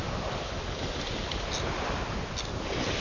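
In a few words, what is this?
surf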